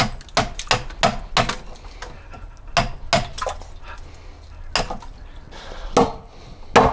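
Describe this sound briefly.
A hammer driving a hand tool into solid ice frozen over an ice bath, chipping it apart.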